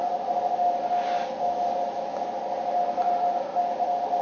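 Morse code (CW) signal received on a Yaesu FTdx1200 HF transceiver: a single tone keyed on and off in dots and dashes over band hiss, the hiss narrowed by the radio's 500 Hz filter.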